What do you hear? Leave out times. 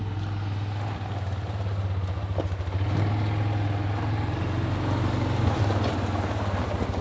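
Four-wheeler (ATV) engine running as the machine drives up along the gravel path, getting louder as it approaches.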